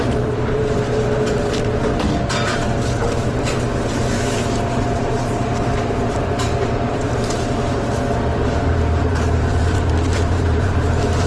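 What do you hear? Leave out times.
Work sounds behind a sandwich-shop counter: rustling and crinkling, as of plastic or paper being handled, with a few sharp knocks, over a steady machine hum.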